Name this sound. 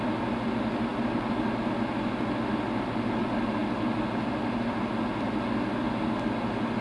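machine drone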